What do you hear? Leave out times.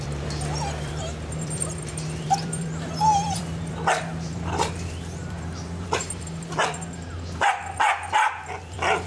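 Dogs barking in short, sharp barks, with a few brief whines before the barking starts.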